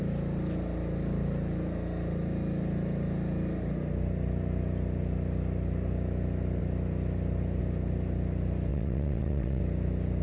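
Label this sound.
engine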